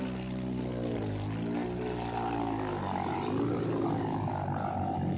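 Dirt bike engine running in a river crossing, its pitch dipping and rising again once or twice as the throttle is worked. About halfway through the steady tone turns rougher and noisier, mixed with water churning around the wheels.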